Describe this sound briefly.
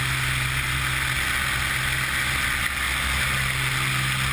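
Beechcraft BE33 Debonair's six-cylinder piston engine and propeller at takeoff power during the takeoff roll.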